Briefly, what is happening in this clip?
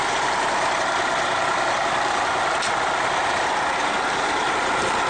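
Detroit Diesel Series 60 straight-six turbo diesel of an MCI 102-DL3 coach idling steadily, heard close up at the open rear engine compartment.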